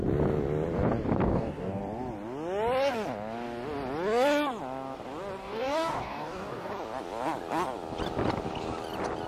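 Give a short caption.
Small street motorcycle ridden hard around on beach sand, its engine revving up and down over and over.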